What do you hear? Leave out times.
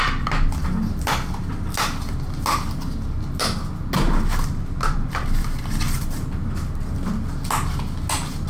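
Hockey trading cards and card packs being handled: a string of sharp clicks and taps from cards and small card boxes.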